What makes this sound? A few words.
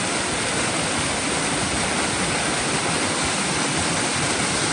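falling water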